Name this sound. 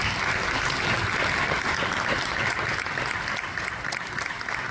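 applause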